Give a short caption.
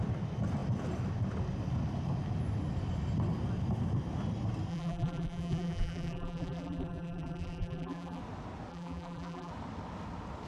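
Tram wheels squealing on a tight curve with a heavy low rolling rumble.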